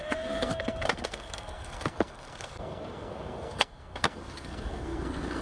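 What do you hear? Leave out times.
Skateboard wheels rolling over concrete and asphalt, broken by a few sharp clacks of the board against the ground.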